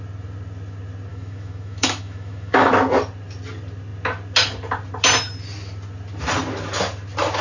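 A series of sharp knocks and clinks as spice jars and their lids are handled and set down on the worktop. The loudest knock comes about three seconds in, and a steady low hum runs underneath.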